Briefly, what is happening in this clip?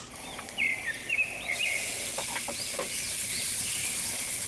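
A metal spatula scrapes and knocks against a frying pan as shredded vegetables are stir-fried.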